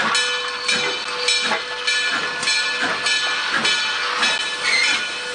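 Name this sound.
steam locomotive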